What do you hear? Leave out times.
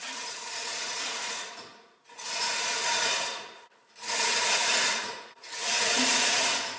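Manual chain hoist being pulled hand over hand under load, lifting a heavy cast-iron lathe cabinet leg.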